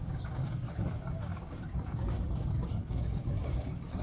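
Car engine running, a low rumble that swells and dips unevenly.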